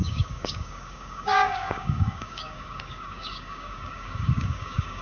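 A train horn gives a short blast a little under one and a half seconds in, followed by a steady high tone that holds to the end.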